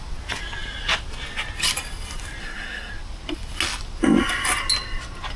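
Metal frame of a collapsible pop-up canopy being pulled open by hand: scattered clicks and rattles of the scissor joints, with a louder knock about four seconds in.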